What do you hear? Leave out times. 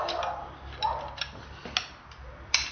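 Scattered light metallic clicks and taps from a breaker bar and socket on the cylinder head bolts of a Ford Intech straight-six, as the bolts are strained at and will not crack loose.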